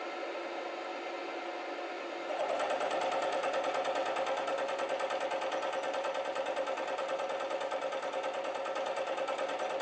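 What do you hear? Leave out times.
Bench milling machine running, its face mill cutting across the top of a metal tool-holder block: a steady, buzzing machining sound.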